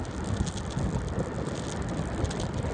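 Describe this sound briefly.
Bicycle descending at speed on a paved road: wind buffeting the microphone, over steady tyre noise and the rattle of the bike on the asphalt.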